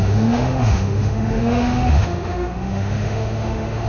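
BMW M340i's turbocharged 3.0-litre straight-six with an Active Autowerke aftermarket exhaust, heard from inside the cabin under acceleration. Its pitch rises, then drops at a gear change about two seconds in, and it runs on steadily.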